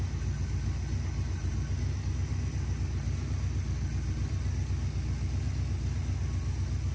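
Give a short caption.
Oldsmobile 403 V8 on an engine stand running steadily at idle on a Holley Brawler 600 double-pumper carburetor.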